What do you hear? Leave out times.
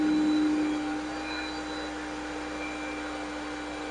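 Electric drill running steadily, spinning an engine valve by its stem while an abrasive scrub pad is held against the valve head to scrub off carbon.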